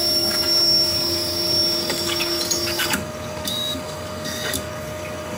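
Red Sea ReefBot's stepper motor whining steadily as it drives the syringe carriage along its rail, stopping with a click a little past halfway. A few faint clicks follow over a faint steady hum.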